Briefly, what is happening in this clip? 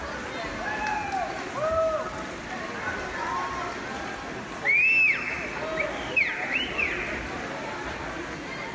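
Spectators at a swim race shouting and cheering over a steady din of crowd noise and splashing water in an indoor pool.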